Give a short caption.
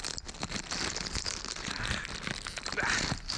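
Clear plastic wrapping bag crinkling and rustling as it is handled close up.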